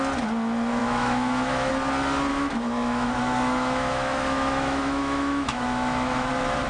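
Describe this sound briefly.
Rally car engine heard from inside the cockpit. The revs are blipped up and down.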